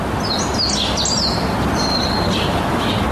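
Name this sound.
birds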